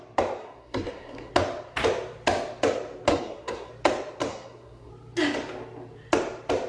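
Hands tapping and slapping a granite countertop in a quick, steady rhythm, about two strokes a second.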